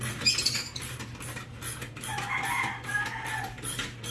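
Ratchet wrench clicking in quick repeated strokes, about four clicks a second, on the rear shock absorber mounting bolt of a Yamaha Aerox scooter. A rooster crows once in the background about two seconds in.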